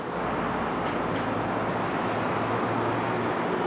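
Steady city street traffic noise from cars on the road, with a low steady hum joining about a second in.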